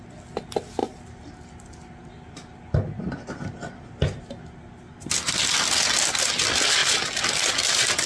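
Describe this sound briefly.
A few light clicks.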